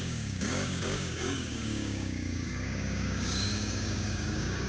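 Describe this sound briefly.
ATV engines revving up and down over and over.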